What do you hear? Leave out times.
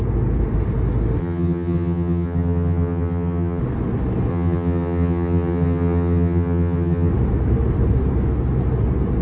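Car being driven: a steady, low rumble of engine and road noise with little high-pitched sound.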